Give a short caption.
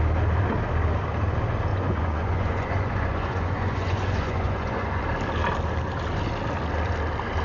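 Boat engine running steadily at low speed with a low hum, over water and wind noise.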